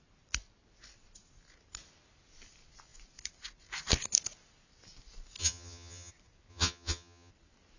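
Paper and card packaging handled close up: the iPhone box's card insert and sticker sheet rustling and clicking as they are picked up and moved. There is a cluster of crisp clicks about three and a half seconds in and two sharp taps near the end.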